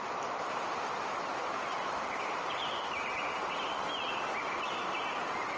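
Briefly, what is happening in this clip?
Outdoor ambience: a steady rushing background noise.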